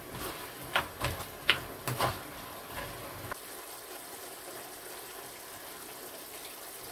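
Onions and meat frying in a pan with a faint, steady sizzle. A few light knocks of a wooden spatula against the pan come between about one and two and a half seconds in.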